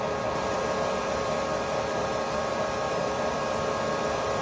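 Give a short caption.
Inverter-driven milling machine running steadily while a twist drill cuts into a steel part: an even hum with a few steady tones, one of them a thin high whine.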